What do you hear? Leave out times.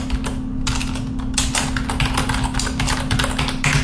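Computer keyboard typing: irregular runs of key clicks over a low steady hum.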